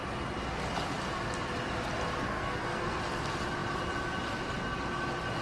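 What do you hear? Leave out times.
Indoor swimming pool ambience: a steady wash of water noise with a faint constant hum underneath.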